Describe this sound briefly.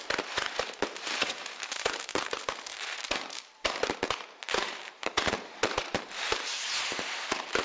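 Fireworks going off without pause: a dense, irregular stream of crackling and bangs from bursting shells and crackle stars.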